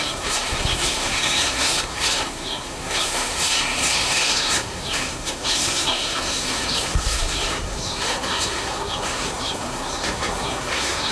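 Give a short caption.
Gas-oxygen brazing torch hissing faintly, its level swelling and fading, as it heats a copper refrigerator filter-drier to melt solder into the joint.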